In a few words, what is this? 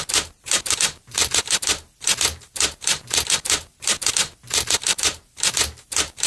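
typewriter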